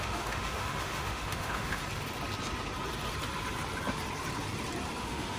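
Steady hum of a koi pond aerator with its water churning, a faint thin whine held above it.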